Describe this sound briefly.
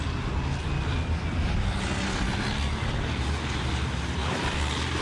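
Diesel engines of stripped-down racing combine harvesters running hard and loud. Several machines are going at once, with a steady low engine drone under a rough, noisy roar.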